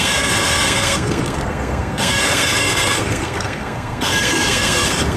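Small electric pump of a digitally controlled liquid filling machine whining in bursts of about a second, switching on and off sharply every two seconds as the machine dispenses repeated timed doses.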